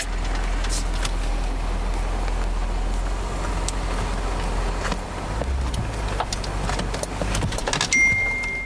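VinFast President SUV's 6.2-litre V8 engine running, a low steady rumble, with a short high beep near the end.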